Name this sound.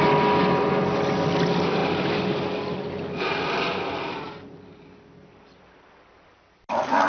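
tiger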